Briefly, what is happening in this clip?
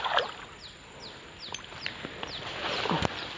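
A hooked snakehead thrashing at the water surface as it is reeled in.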